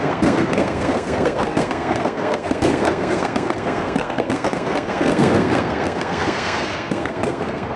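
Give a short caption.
New Year's Eve fireworks and firecrackers going off all around in a dense, continuous crackle of bangs.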